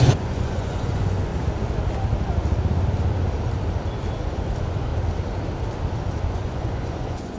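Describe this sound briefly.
Helicopter rotor and engine noise heard from inside the cabin, a steady rumble with fast rotor pulsing.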